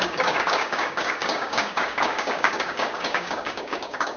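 Audience applauding, many hands clapping at once, thinning to a few separate claps near the end.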